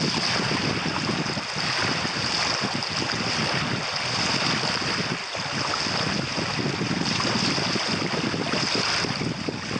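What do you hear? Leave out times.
Small lake waves lapping and washing onto a gravel shoreline, with wind buffeting the microphone.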